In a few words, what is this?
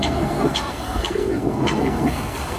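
bird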